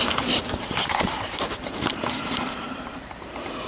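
Light clicks and knocks of plastic as a modular ice maker and its snap-on white front cover are handled, several in the first couple of seconds, then quieter.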